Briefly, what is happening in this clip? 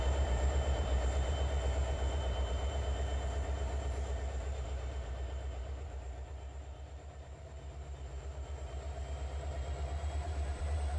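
Diesel freight locomotive sounding its air horn in two long blasts.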